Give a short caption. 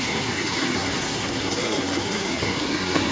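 Rice combine harvester running close by while it cuts and threshes standing rice.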